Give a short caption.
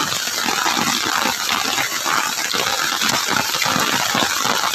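Rain falling and pattering, a steady hiss full of fine ticks.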